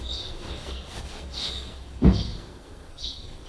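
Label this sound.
bird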